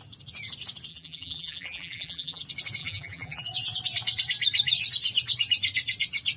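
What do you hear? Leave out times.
Caged lovebird chattering in the long, fast, high-pitched trill that keepers call ngekek, a rapid unbroken stream of notes.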